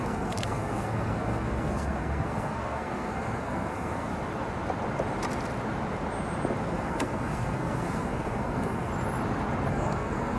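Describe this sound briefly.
An elevated train rumbles past overhead with a steady whining tone.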